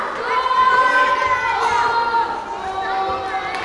Plaça de Sant Felip Neri
Kids having freetime before lunch in a public square, famous for its historical influence. In this square, during the civil war, people was executed by firing squad.